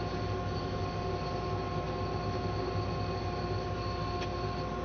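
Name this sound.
wood lathe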